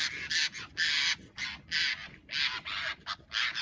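Arctic foxes screaming at each other in a fight: a rapid string of short, harsh calls, about two a second.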